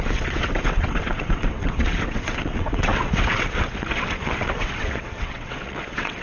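Mountain bike riding fast down a wet, muddy, rocky trail: tyres rumbling over mud and stone, with a rapid run of knocks and rattles from the bike over the rocks, busiest about two and a half seconds in. Wind buffets the microphone.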